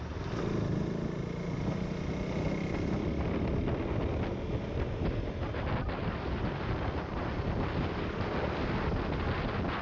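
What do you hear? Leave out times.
Wind rushing over the action camera's microphone while a KTM Duke 390 single-cylinder motorcycle rides along.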